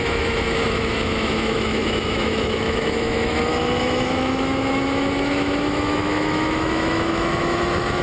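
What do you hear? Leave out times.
Kawasaki ZX-9R's inline-four engine at speed on track under a constant rush of wind noise.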